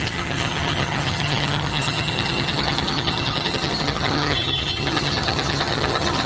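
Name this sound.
street ambience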